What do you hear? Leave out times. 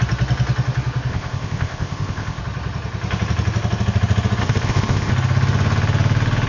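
Diesel auto-rickshaw engine just after starting, running with a rapid, even knocking beat.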